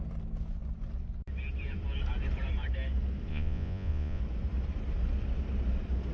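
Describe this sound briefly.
Inside a vehicle driving off-road over a sandy desert track: a loud, steady low rumble of engine and tyres on sand.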